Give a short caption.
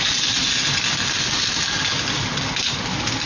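WD-12GLE hood-type commercial dishwasher running with a steady low hum.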